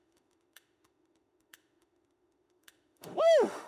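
Four or five faint clicks about a second apart from a stick lighter's trigger being pulled, trying to light fuel-filled soap bubbles. Near the end a loud shout of "Woo!" drowns them out.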